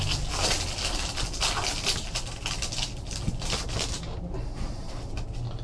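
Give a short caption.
Foil wrapper of a Panini Threads basketball card pack crinkling as it is torn open and peeled off the cards.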